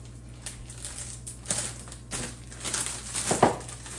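Plastic zip-top freezer bags crinkling and rustling as they are picked up and moved. Irregular soft crackles are punctuated by a few louder rustles.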